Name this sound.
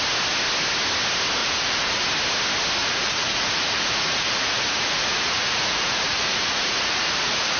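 rocket engine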